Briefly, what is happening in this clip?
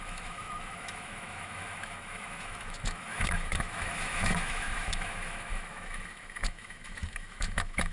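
Mountain bike descending a dirt trail, heard from a camera riding on the bike: a steady rush of tyre and wind noise, broken by a few sharp knocks over bumps.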